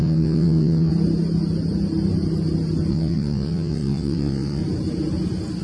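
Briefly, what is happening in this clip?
A steady low droning hum with a couple of held tones over a constant high hiss.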